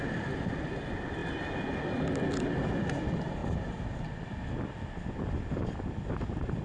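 Freight train of container and tank-container wagons rolling past: a steady low rumble of wheels on rail with many sharp clicks and clanks as the wheels pass over joints, easing slightly toward the end.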